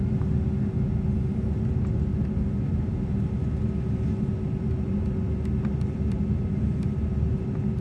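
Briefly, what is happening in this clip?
Airbus A320 cabin noise while taxiing and lining up on the runway: a steady low rumble with a constant hum from the engines at idle and the aircraft systems.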